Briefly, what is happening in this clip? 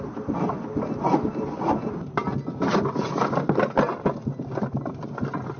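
A 1916 Ransomes, Sims & Jefferies steam traction engine in steam, making a steady rapid rhythmic pulsing.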